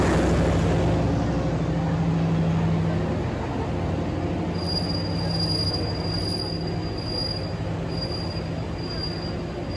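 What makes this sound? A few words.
train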